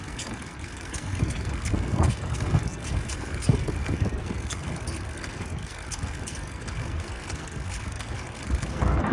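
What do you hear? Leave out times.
Bicycle riding noise picked up by a handlebar-mounted camera: steady tyre and road noise with many small clicks and rattles.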